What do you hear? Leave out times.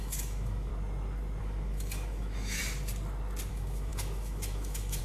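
Kitchen knife cutting through vegetables held in the hand, with no board: a string of short, irregular cuts, some in quick pairs, over a steady low hum.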